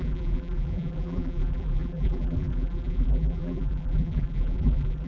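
Heavy cloudburst rain drumming on a moving car's roof and windshield, mixed with tyres running on a flooded road, heard from inside the cabin as a steady rumbling hiss.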